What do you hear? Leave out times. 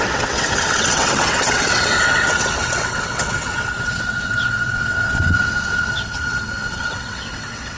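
Electric motor of a Kyosho Sandmaster RC buggy whining, rising and falling in pitch as the throttle is worked. Its tyres grind over gravel and concrete.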